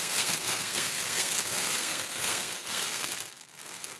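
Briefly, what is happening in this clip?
Hands raking and digging through a bed of small white foam beads, a dense, continuous rustling hiss.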